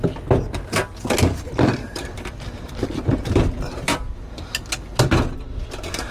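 A heavy 48V lithium golf cart battery being lowered into the cart's battery bay, knocking and clunking against the compartment frame: about ten sharp knocks at uneven intervals, some loud.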